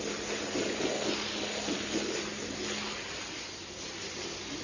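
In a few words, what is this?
pressure washer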